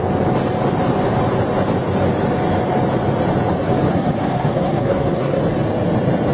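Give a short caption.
Steady, loud running noise of a laser cutting machine's setup.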